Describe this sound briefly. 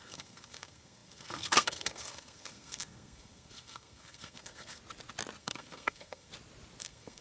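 Dry dead branches and bark crackling and snapping as a hard wrapped block is handled and wedged into a tree fork.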